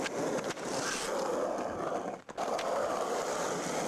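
Skateboard wheels rolling steadily over asphalt, with a few light clicks along the way.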